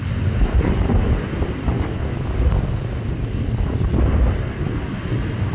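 Wind buffeting the microphone in uneven gusts, a deep rumble, over the steady wash of choppy surf.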